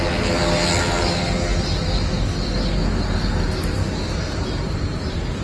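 Steady low engine rumble, like a passing motor vehicle, slowly fading.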